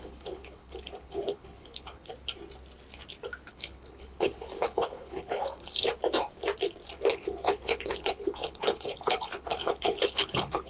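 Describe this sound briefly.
Close-up wet chewing and lip-smacking of a roast pork knuckle (Schweinshaxe), with rapid irregular smacks and crunches of its chewy, crisp skin.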